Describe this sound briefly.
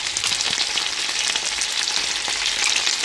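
Spicy stir-fried pork with vegetables sizzling on a griddle pan.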